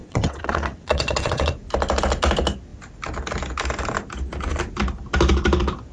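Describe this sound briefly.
Typing on a Topre-style electrostatic capacitive keyboard: a dense run of soft keystrokes, with large keys such as the spacebar among them, broken by a few short pauses.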